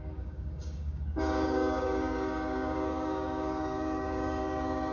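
A CSX freight locomotive's air horn blowing for a grade crossing: silent for about the first second and a half, then one long, steady blast that holds to the end, over a low rumble.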